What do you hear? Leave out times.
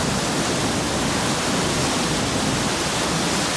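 Water pouring over a low dam spillway and crashing onto rocks: a loud, steady rush of white water.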